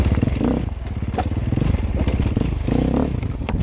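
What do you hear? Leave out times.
KTM 350 EXC-F single-cylinder four-stroke engine being ridden on rough ground.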